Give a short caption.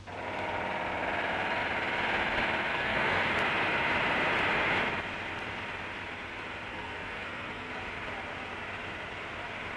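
Pneumatic rivet gun hammering a rivet into a steel building column.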